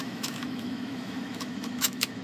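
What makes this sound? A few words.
car blower fan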